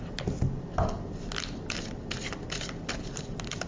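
A deck of oracle cards being shuffled by hand: a run of irregular light card slaps and clicks, with one sharper knock about a second in.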